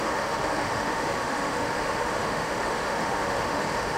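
Steady low background hiss with a faint hum: the recording's noise floor, with no distinct event.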